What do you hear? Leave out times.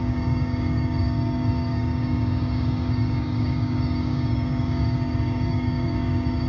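Steady cabin noise of a Mil Mi-17 helicopter in flight: a loud low rumble with a strong steady hum and several higher steady whining tones from the engines, rotor and gearing, heard from inside the passenger cabin.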